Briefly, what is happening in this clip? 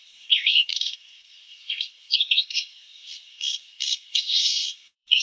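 Songbirds chirping and calling continuously: many short, high notes and quick downward sweeps.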